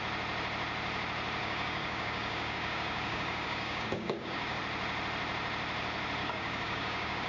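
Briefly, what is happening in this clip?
Wood-Mizer LT40 hydraulic sawmill's diesel engine running steadily, with three brief knocks.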